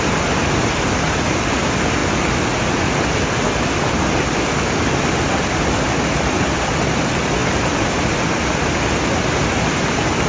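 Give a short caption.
Stream water pouring over a low ledge of logs and stones in a small cascade, a steady rushing splash.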